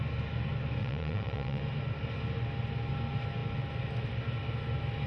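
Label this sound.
drone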